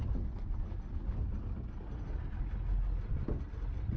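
Low, irregular rumble of wind buffeting the microphone on a small open boat at sea, with a short knock about three and a half seconds in.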